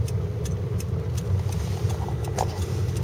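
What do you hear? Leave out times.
Car driving, heard from inside the cabin.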